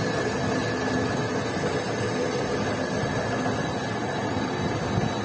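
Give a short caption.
Metal lathe running steadily while a boring bar cuts out the bore of a motorcycle cylinder: an even machine noise with a few steady tones.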